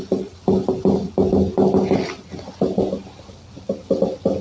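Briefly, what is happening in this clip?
A cloth rubbing marker off a whiteboard in quick back-and-forth strokes. The strokes come in runs, with short pauses between them.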